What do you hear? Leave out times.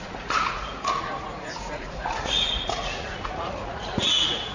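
Pickleball paddles striking a plastic ball back and forth in a rally.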